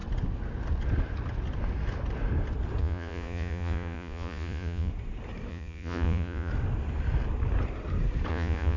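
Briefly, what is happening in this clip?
Mountain bike riding along a trail, heard as heavy wind buffeting on a bike-mounted GoPro's microphone, with scattered knocks.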